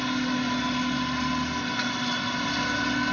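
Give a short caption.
Claas Jaguar 950 self-propelled forage harvester and a tractor working under load. A steady, loud mechanical drone with held humming tones, its pitch shifting slightly now and then.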